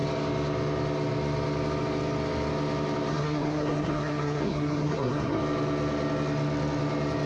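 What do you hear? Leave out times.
Speedboat engine running steadily under way at speed, a constant droning note over a rushing hiss, heard from inside the boat's cabin.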